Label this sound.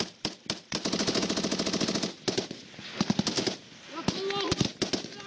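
machine gun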